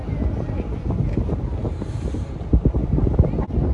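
Wind buffeting the microphone on a moving sightseeing boat, over the boat's low rumble across the lake; the gusts hit harder a little before three seconds in.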